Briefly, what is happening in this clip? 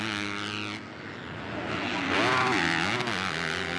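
Four-stroke motocross race bikes revving hard, the engine note repeatedly climbing and falling as the throttle is worked.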